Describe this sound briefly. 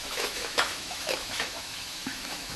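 A scattered series of faint clicks and light taps as small kitchen items are handled on the counter, one of them with a brief high ring, over a faint steady hiss.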